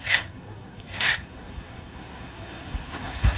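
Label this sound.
trowel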